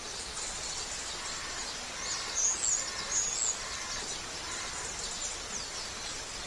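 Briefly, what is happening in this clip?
Creek water running steadily.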